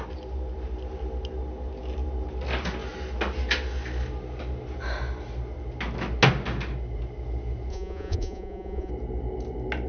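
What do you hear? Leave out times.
Wardrobe door and clothes hangers being handled: a series of knocks and clacks.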